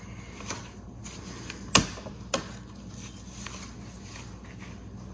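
A few light clicks and knocks from things being handled, the loudest about one and a half seconds in, over a steady low hum.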